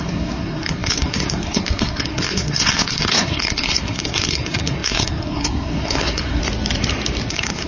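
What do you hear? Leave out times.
Foil Pokémon booster-pack wrapper being cut with scissors and crinkled in the hands: a steady run of short crackles and clicks, with two louder snaps along the way.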